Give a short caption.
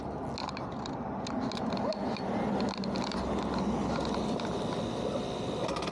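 Yamaha YZF-R1 engine with an aftermarket GP exhaust dropping in revs and running briefly at a steady low note.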